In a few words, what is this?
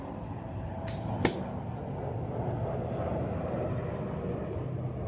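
golf swing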